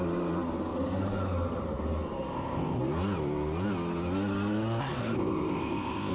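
Small two-stroke racing moped engine running hard, its revs dipping and climbing back about three times in the middle as the throttle is eased and opened again, then holding steady at high revs.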